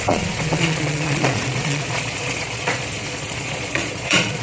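Wooden spatula stirring a stir-fry of long beans and tempe in a wok, with a faint sizzle of hot oil and a few light knocks of the spatula against the pan. A short high-pitched call rises and falls near the end.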